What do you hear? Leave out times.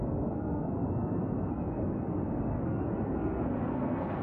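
F-35A fighter's single jet engine in afterburner during a takeoff roll: loud, steady jet noise.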